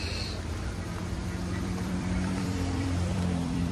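Squarebody Chevy Suburban's engine idling with a deep, steady drone that gets slightly louder about two and a half seconds in.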